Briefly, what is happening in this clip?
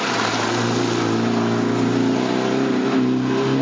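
Small historic rally cars passing one after another at full effort, each engine's pitch climbing and dropping repeatedly as it revs and changes gear.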